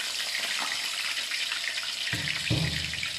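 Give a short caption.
A piece of boiled chicken sizzling in hot oil in a wok, a dense, steady crackle.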